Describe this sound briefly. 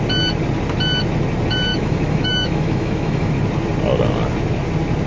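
International semi-truck's diesel engine idling steadily, heard from inside the cab.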